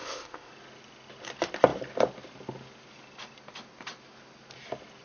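Light handling sounds of craft supplies: a brief paper rustle near the start, then scattered sharp little clicks and taps as a thin metal heart-shaped cutting die and cardstock are moved and set down on a craft mat.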